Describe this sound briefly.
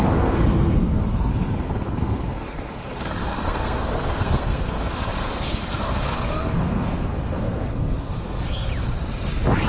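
Helicopter rotor noise mixed with wind buffeting the microphone.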